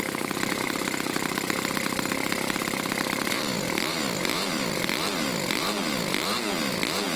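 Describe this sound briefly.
OS FS-40s single-cylinder four-stroke glow model engine, bored out to 8.3 cc and fitted with larger valves and a ported head, running steadily at high speed on its first run in this form.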